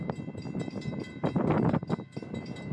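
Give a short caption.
Mechanical railroad-crossing bells ring rapidly while a Union Pacific freight locomotive's air horn comes in faintly and grows loud as the train approaches. The horn sounds two long blasts, a short louder one and a final long one as the locomotive reaches the crossing.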